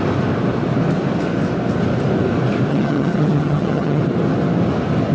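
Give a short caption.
Bombardier T1 subway car running at speed, heard from inside the car: a continuous rumble of wheels on rail.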